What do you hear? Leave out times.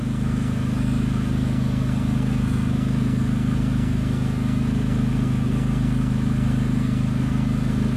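2003 Opel Corsa C petrol engine idling steadily, heard from inside the cabin as an even low hum.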